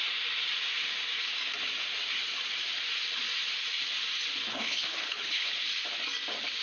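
Onions and ginger-garlic paste with ground spices frying in hot oil in a steel kadai, a steady sizzle as they are stirred with a metal spatula.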